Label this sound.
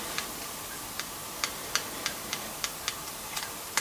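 clicks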